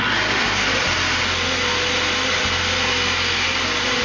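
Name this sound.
disc sander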